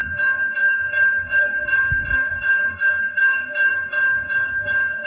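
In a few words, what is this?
crossing bell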